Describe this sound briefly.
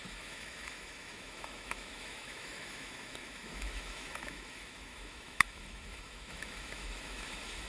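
Whitewater rapids rushing past a kayak, picked up by a helmet-mounted camera, with sharp irregular clicks and taps throughout.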